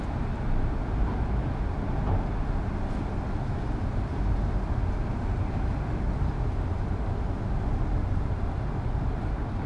Workers putting macadam roofing for water isolation.
Saint-Gilles, Belgium, December 2011